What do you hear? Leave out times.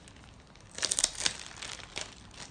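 Crinkling plastic wrapping being handled.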